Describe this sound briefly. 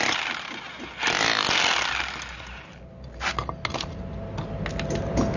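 Teeno rotary hammer drill in chisel mode, its chisel bit hammering a red clay brick apart. It runs in short bursts with quieter pauses between.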